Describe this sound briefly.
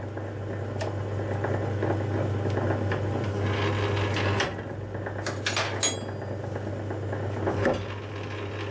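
Metal lathe running with brass bar stock spinning in the chuck: a steady motor hum with scattered light ticks and a few sharp knocks.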